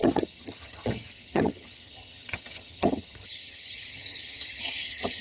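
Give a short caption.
Scattered sharp knocks.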